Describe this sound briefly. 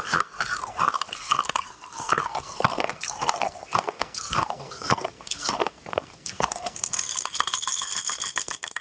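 Close-up crunching and chewing of small hard mini candies: a dense run of crisp crunches.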